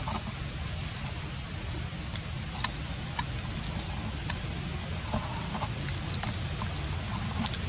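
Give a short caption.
Outdoor ambience.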